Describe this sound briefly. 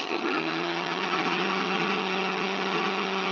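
Electric mixer grinder switched on and running at a steady speed, churning milk cream with warm water into butter.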